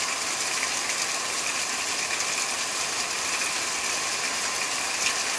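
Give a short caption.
Steady rain falling on a corrugated roof, a dense even hiss of drops with an occasional louder single hit.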